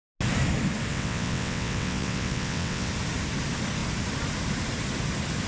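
Steady rushing of a large waterfall in spate: white water pouring over wide rock ledges, a dense even noise heaviest in the low end, starting about half a second in.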